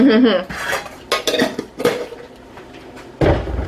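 A utensil knocking and scraping against a stainless steel pot as thick potato salad is stirred: a few sharp clicks, then a heavier thud near the end.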